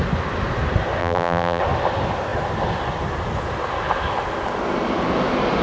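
Embraer E190-E2 jet moving on the runway: the steady rushing rumble of its Pratt & Whitney PW1900G geared turbofans, with wind buffeting the microphone. It grows louder near the end.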